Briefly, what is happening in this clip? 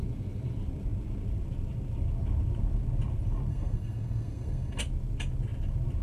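Passenger train running: a steady low rumble of wheels on rails heard from inside the carriage.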